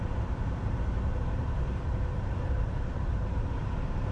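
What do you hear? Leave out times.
Semi truck driving at steady speed on the highway: a continuous low engine and road rumble with a few constant whining tones over it.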